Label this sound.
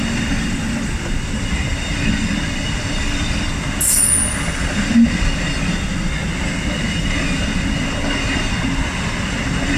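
train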